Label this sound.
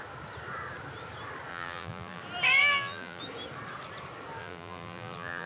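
kitten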